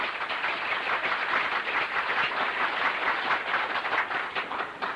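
Audience applause: many people clapping, swelling in and dying away near the end.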